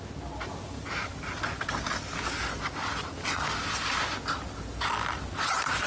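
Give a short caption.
Paperback book being handled as it is read: soft paper rustles and page movements.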